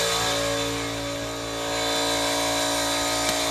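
Air compressor running, a steady machine hum that holds the same pitch throughout.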